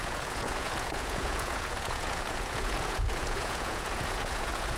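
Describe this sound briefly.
Steady rain falling, an even patter, with a few dull low thumps and light clicks now and then.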